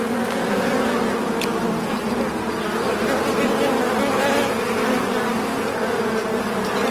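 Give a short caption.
Many bees buzzing inside a beehive: a dense, steady hum, with a few faint ticks.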